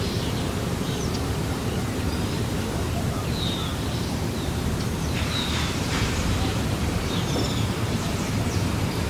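Steady low background noise with faint short bird chirps and whistles now and then, several of them between about three and a half and seven and a half seconds in.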